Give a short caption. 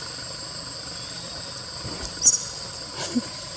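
Steady high-pitched drone of insects (crickets or cicadas), broken by a few brief sharp sounds.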